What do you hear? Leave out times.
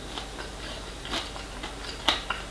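A person chewing a mouthful of soft steak-and-dumpling pie close to the microphone: faint, irregular wet mouth clicks and lip smacks.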